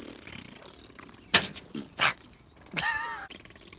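A few short, sharp, breathy bursts, the first the loudest, then a brief high-pitched vocal squeal about three seconds in.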